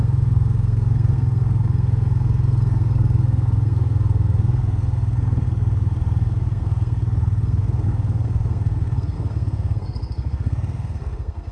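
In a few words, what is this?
engine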